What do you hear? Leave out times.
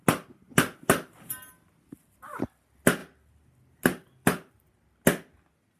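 Latex party balloons being burst one after another.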